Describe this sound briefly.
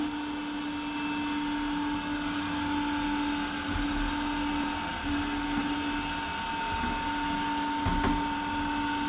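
Cop Rose window-cleaning robot's suction fan motor running with a steady whine as it crawls across the glass, with a few short knocks as it moves.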